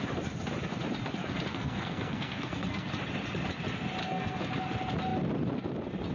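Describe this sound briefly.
Steam-hauled passenger train rolling by, with a steady clatter of wheels on the rails.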